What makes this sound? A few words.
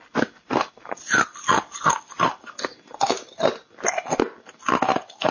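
ice chewing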